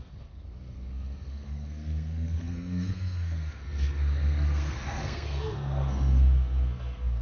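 Motor vehicle engine passing close by on the street, building to its loudest about six and a half seconds in, then fading.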